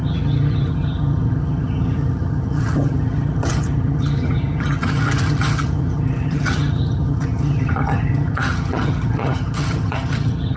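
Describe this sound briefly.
A chef's knife chopping green onions on a wooden cutting board.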